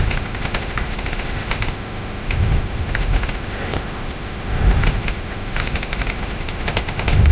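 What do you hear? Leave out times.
Typing on a computer keyboard: irregular bursts of quick keystrokes with short pauses between, over a steady background hiss.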